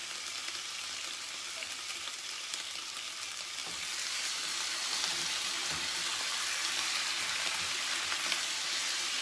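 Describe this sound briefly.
Pork feet and sliced onions sizzling as they fry in a pan, stirred with chopsticks.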